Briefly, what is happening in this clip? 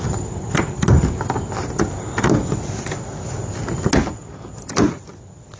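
A hand working the lid latches of a Rola Adventure hitch-mounted hard-shell cargo pod: a string of about six sharp clicks and knocks.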